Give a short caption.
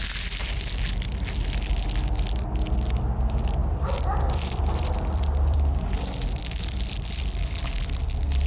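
Kittens tussling in grass and dry leaf litter: scattered rustling and scratching over a steady low rumble of outdoor background noise.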